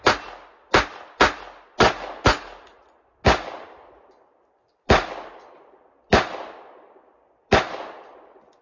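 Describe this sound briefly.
Ruger LCR .22 LR double-action revolver firing.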